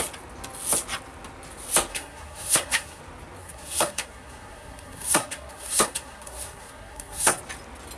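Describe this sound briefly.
Chef's knife slicing through a peeled Chinese yam and striking a plastic cutting board.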